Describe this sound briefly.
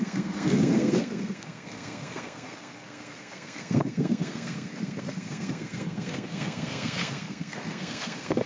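Wind buffeting the microphone of a moving boat at sea, over the rush of water along the hull and a low steady hum.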